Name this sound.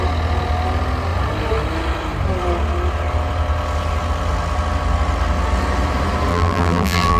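skid steer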